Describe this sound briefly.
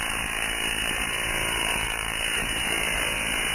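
Tesla coil firing, its sparks giving a loud, steady, harsh crackling buzz as they arc from the toroid to a grounded strike target.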